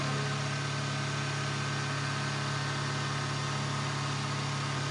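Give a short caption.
Vertical knee milling machine running, with its spindle motor humming steadily while the cutter mills across a metal caster wedge.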